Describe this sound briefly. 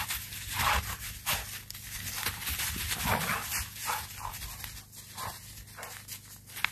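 Two dogs play-fighting on dry leaves and snow: irregular scuffling and rustling, with dog growls and vocal noises now and then.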